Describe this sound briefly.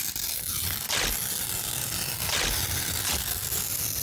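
Sound-design noise from a projection show's soundtrack: a harsh, tearing, rasping noise that plays in blocks which cut off abruptly.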